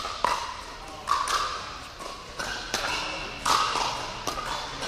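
Pickleball paddles striking a hollow plastic ball: a string of sharp, ringing pops, roughly one every half second to second, with a reverberant tail.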